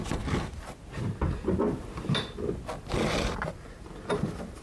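A person climbing into a UTV seat and handling a four-point safety harness: a series of knocks and clicks against the seat and cage, with the rustle and rub of the harness webbing and clothing.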